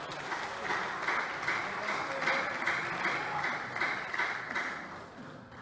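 Applause from lawmakers in a large assembly chamber as a floor speech ends, dying away near the end.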